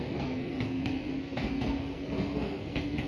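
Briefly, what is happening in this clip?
Meitetsu 5000 series electric train pulling away from the platform and accelerating past, its motor whine rising slowly in pitch over the wheels clattering on the rail joints.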